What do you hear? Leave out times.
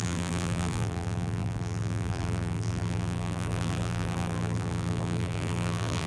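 Motorbike engine running with road and traffic noise while riding, a steady low hum.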